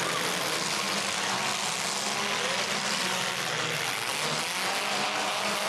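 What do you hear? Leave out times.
Several demolition derby cars' engines revving hard, over and over, their pitch rising and falling, with occasional bangs of the cars colliding.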